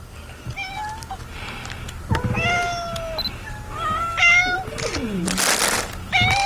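A crowd of cats meowing: about five drawn-out meows of different pitches, some overlapping, with a brief loud rustle about five seconds in.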